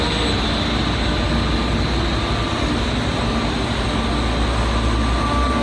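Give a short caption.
Steady fan and airflow noise of a MANN+HUMMEL ScandMist 350D oil-mist separator and its extraction ducting running.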